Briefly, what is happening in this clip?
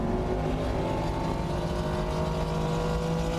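Porsche 911 SC's air-cooled 3.0-litre flat-six race engine heard from inside the cabin under hard acceleration. The pitch climbs steadily and drops back at each gear change.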